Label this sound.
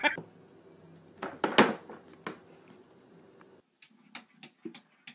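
cat paws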